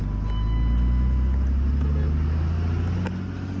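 Pickup truck's engine running, heard from inside the cab, its pitch rising slightly around the middle and then holding steady.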